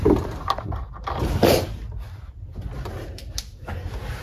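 A few scattered soft knocks and scrapes of a hand and wrench working at a car's negative battery terminal clamp, the loudest just under one and a half seconds in.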